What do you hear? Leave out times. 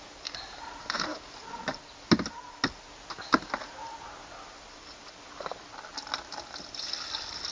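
A lawnmower's plastic fuel tank being handled and knocked against a plastic tub.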